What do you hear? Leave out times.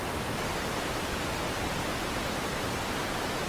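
Television static: a steady, even hiss that holds without a break.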